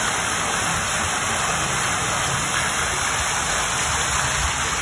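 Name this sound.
fountain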